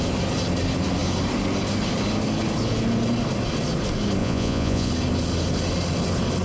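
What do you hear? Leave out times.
In-cabin road and engine noise from a 2006 Opel Astra Coupe Bertone Edition with a 2-litre engine driving a winding road, the engine note gliding up and down as it goes through the bends.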